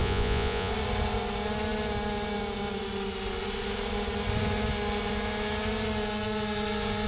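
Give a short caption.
FPV multirotor's brushless motors and propellers whining steadily, heard from the action camera mounted on the craft, with the pitch of the tones shifting slightly as the throttle changes.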